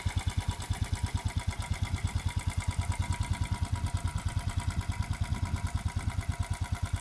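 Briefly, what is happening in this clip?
A 2013 Royal Enfield Bullet 500 EFI's single-cylinder four-stroke engine idling through its stock exhaust, an even, steady beat of exhaust pulses that holds the same pace throughout.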